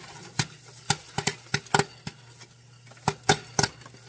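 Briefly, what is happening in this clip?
Popcorn kernels popping in hot oil in a popcorn machine's stainless steel kettle.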